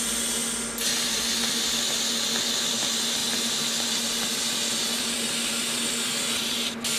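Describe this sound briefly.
TIG welding arc on stainless steel.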